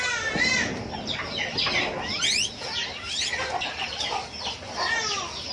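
Guinea pigs squeaking: a continuous run of overlapping high-pitched squeaks and quick rising whistles.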